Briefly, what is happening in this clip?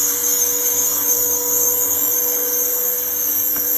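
Razor 400 electric RC helicopter in flight: its brushless motor and spinning rotors give a steady high-pitched whine. The sound swells and eases as the helicopter climbs and manoeuvres.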